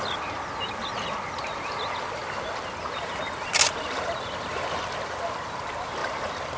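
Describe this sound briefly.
Outdoor ambience: a dense, steady chorus of distant animal calls.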